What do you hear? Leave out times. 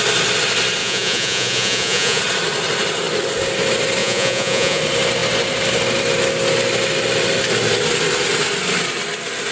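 Jet 4200A belt and disc sander running with no load, a steady motor hum with the belt and disc spinning, working normally.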